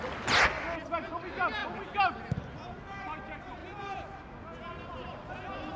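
Pitch-side sound of a football match: players shouting and calling, with a loud sharp burst just after the start and a thud of a kicked ball about two and a half seconds in.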